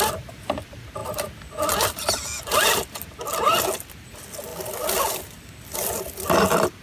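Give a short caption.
Small electric motor and geartrain of an RC4WD Trailfinder 2 scale rock crawler whining in short, irregular throttle bursts, with knocks and scrapes as its tyres climb over rocks.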